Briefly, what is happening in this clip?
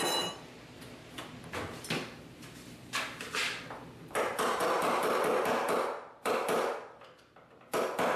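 Hammer tapping on a screwdriver wedged under the head of a door hinge pin to drive the stubborn pin up and out.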